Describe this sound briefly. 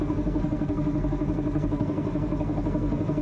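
A motor or engine running steadily at one speed, a continuous even hum.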